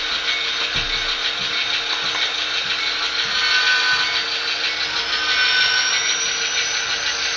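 HO-scale model diesel locomotive running light along the track: its motor and gear drive whir with a fine mechanical rattle. A high whine rises slowly in pitch over the last few seconds as it picks up speed.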